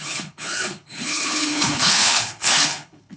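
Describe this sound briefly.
Cordless drill-driver driving a screw into a wooden post, running in four or five bursts of whirring.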